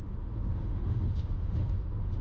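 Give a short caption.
A car driving on the road, picked up by a dashcam inside the cabin: a steady low rumble of engine and tyre noise.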